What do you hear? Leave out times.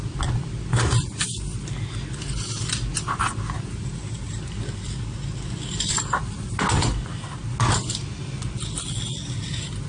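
Scattered sharp clicks and knocks of a metal fork and hands on a cutting board while a filled pierogi is folded and sealed.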